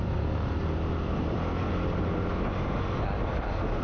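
Yamaha motor scooter accelerating from about 20 to 40 km/h: its engine running steadily under a heavy rumble of wind and road noise, picked up by a handlebar-mounted action camera.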